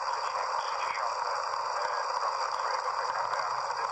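Steady radio static hiss with no voice coming through, over a faint, steady high-pitched whine.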